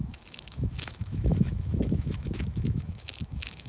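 A dry, papery honesty (Lunaria annua) seed pod rubbed between finger and thumb, giving a run of irregular crackles and rustles. The papery crackle is the sign that the pod is ripe and its seeds are ready to collect.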